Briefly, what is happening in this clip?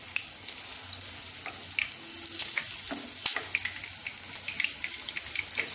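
Battered drumstick-flower pakoras deep-frying in hot oil: a steady sizzle with scattered crackling pops. A wooden spatula turns them in the pan.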